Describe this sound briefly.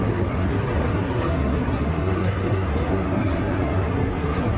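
Road noise of a car driving through a highway tunnel: a steady deep roar of tyres and traffic, with a faint steady whine running through it.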